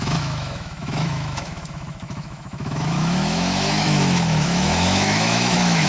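Hero Glamour motorcycle's 125 cc single-cylinder engine revving up and down as the rear wheel spins in shallow water. From about three seconds in, a loud steady rush of water spray from the spinning tyre joins the engine.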